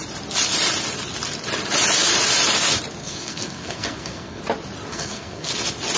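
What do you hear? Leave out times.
Bread crunching and crumbling under a socked foot on a plastic bag, with the plastic crinkling.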